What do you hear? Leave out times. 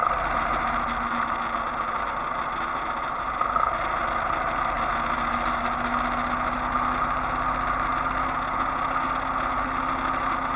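Engine and road noise of a vehicle cruising at a steady speed, a continuous drone whose engine note drifts slightly up and down.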